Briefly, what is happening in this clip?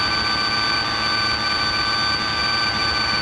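Cabin drone of a Piper Cherokee's piston engine and propeller in cruise flight: a steady hum made of several held tones.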